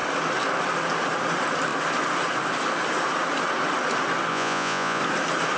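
Rainstorm: a steady rush of wind and rain, with faint scattered ticks.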